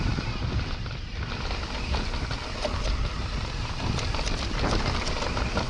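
Mountain bike descending a dirt trail at speed: wind buffeting the handlebar-mounted camera's microphone over a low tyre rumble, with scattered clicks and rattles from the bike over bumps.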